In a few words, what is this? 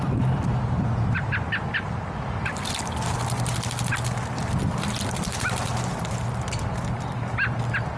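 bird bathing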